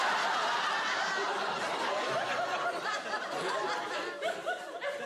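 Studio audience laughing: a loud wave of laughter that breaks out at once, then thins out near the end.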